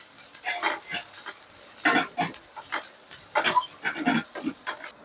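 Chopped onion sizzling in hot oil in a nonstick pan while a silicone spatula stirs and scrapes the pan in repeated strokes.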